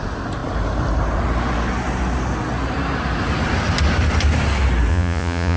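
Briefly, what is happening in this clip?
Road traffic driving over the level crossing.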